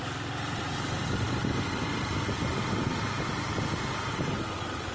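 Motorcycle engine running steadily while riding, heard from the bike itself.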